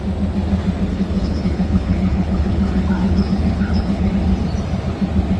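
Sri Lanka Railways Class M10a diesel locomotive idling, a steady low pulsing hum, with a few faint bird chirps over it.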